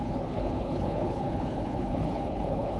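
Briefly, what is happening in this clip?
SMRT C151C metro train (Kawasaki–CRRC Sifang) running between stations, heard from inside the passenger car: a steady rumble of the wheels on the rails with a constant hum, and a few faint ticks.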